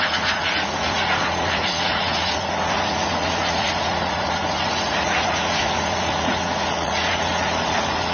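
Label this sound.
air blower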